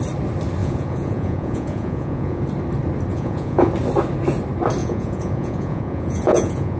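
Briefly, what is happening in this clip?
Scattered handling knocks and clicks, with keys jangling as a set of house keys is picked up to cut the tape on a cardboard box.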